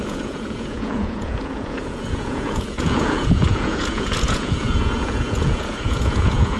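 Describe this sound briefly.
Mountain bike riding down a rough dirt trail: a continuous clatter and rattle of the bike over the ground.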